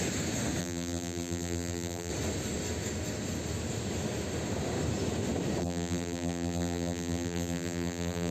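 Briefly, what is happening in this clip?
Freight cars (tank cars and covered hoppers) rolling past at steady speed: a continuous rumble and rattle of steel wheels on rail.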